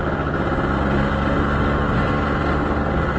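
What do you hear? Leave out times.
Engine of a moving road vehicle running with road and wind noise.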